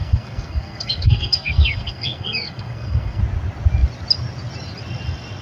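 Small birds chirping: a quick run of short sliding notes between about a half and two and a half seconds in, then a few single chirps, over a low irregular rumble that fades out about three and a half seconds in.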